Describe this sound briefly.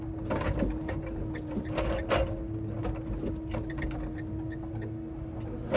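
Timber truck's loader crane loading logs: a steady hydraulic drone under repeated clatters of logs knocking and thudding onto the load.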